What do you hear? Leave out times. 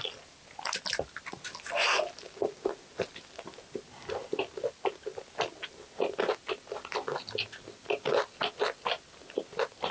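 Close-up chewing of a butter-toasted sandwich with crisp lettuce, spam and egg: steady irregular crunching of toast and lettuce, with a few louder bites.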